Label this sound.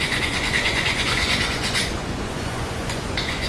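knife sharpening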